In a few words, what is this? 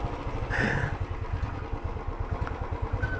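motorcycle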